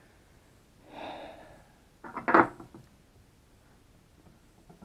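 A breathy exhale, then a short cluster of sharp knocks and clicks: handling noise as tools are moved on the workbench.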